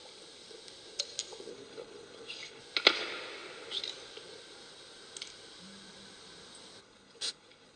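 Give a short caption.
Wine and water poured from glass cruets into a metal chalice, with faint light clinks of glass and metal as the vessels are handled and set down. The sharpest clink.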